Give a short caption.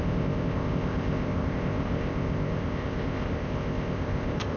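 Steady road and engine noise inside a car's cabin cruising at highway speed, with a low hum underneath.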